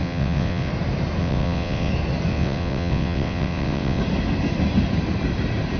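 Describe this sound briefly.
Freight cars of a CSX train, Tropicana juice boxcars, rolling past close by: a steady rumble of steel wheels on the rails.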